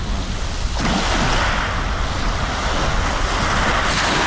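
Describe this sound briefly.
Small waves breaking and washing up a shingle beach.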